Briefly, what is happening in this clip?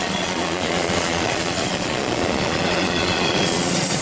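Empty autorack freight cars rolling past close by: a steady rumble and rattle of steel wheels on rail, with faint intermittent wheel squeal and a few sharp clunks.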